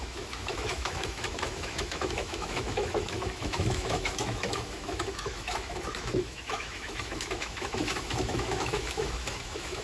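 Puppies' paws and claws pattering and clicking on wooden deck boards, with soft, low puppy grumbles and coo-like whimpers now and then.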